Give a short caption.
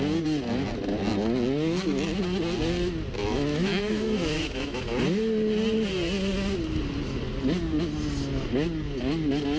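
Motocross bike engine revving hard and falling back over and over as the rider opens and closes the throttle through the track's straights and turns, heard from the rider's helmet.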